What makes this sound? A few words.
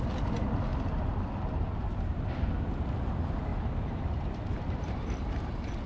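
road traffic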